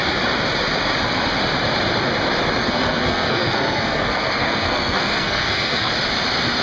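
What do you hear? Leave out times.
ET2M electric multiple unit running past at speed.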